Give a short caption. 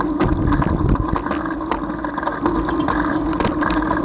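Running noise of the vehicle that carries the camera, moving through street traffic: a steady hum with frequent sharp clicks and knocks.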